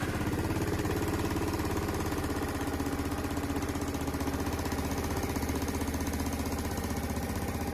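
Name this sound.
motorcycle engine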